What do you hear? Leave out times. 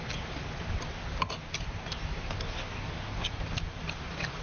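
Close-up mouth sounds of eating braised pork leg: chewing and lip smacking, with scattered short clicks from the mouth and a metal spoon, over a steady low rumble.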